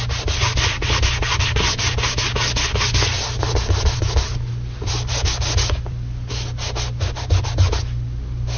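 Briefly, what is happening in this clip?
A cloth rubbed briskly back and forth over the leather upper of a tassel loafer: a dry, rapid swishing with a few short pauses.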